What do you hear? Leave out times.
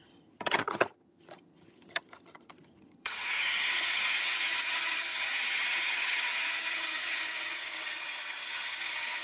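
Angle grinder cutting into steel clamped in a bench vise.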